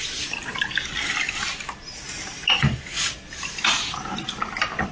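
Cello hand-operated lever citrus press squeezing a sweet lime, with a soft wet squish and juice trickling into the cup for about the first two seconds. Then come two sharp knocks about a second apart as the press is handled, followed by a few lighter clicks.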